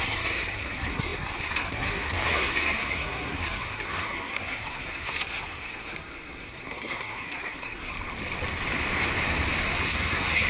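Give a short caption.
Water sloshing and splashing around an action camera at the sea surface, with wind noise on the microphone.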